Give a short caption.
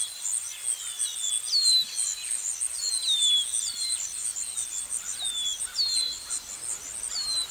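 Nature ambience: a steady high-pitched insect trill with short falling bird chirps, repeated in clusters of two or three.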